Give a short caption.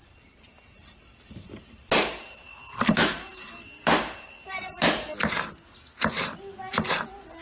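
Knife chopping vegetables on a wooden cutting board: sharp, irregular knocks in two runs.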